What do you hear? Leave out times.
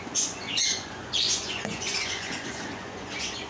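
Cockatiels giving short, high calls.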